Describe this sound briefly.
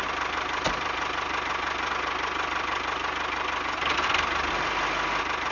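Motor of a handmade miniature toy tractor running steadily as it drives along pulling a loaded trailer.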